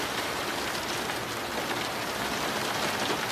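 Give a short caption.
Steady rain falling, with scattered drops ticking on a surface.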